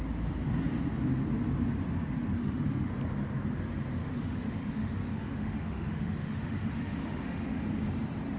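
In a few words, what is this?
ambient rumble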